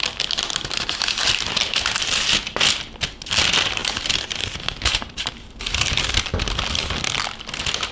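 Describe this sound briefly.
Baking paper crinkling and rustling in irregular bursts as it is lifted and rolled around a sheet of raw minced beef.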